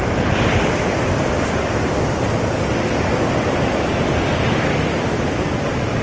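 Steady wash of surf on a beach, mixed with wind.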